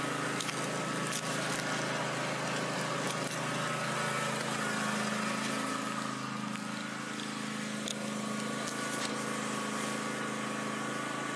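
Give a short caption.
John Deere X300 lawn tractor engine running steadily.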